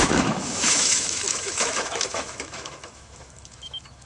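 A single 12-gauge shotgun slug shot, a sharp blast a fraction of a second in, followed by a long echo fading away over about two to three seconds.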